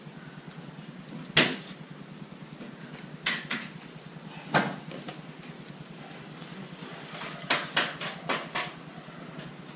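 Scattered light knocks and clicks of table knives against a plastic tub, crackers and a wooden tabletop while filling is spread on crackers, sharpest a little under one and a half seconds in and several in quick succession near the end, over a steady low hum.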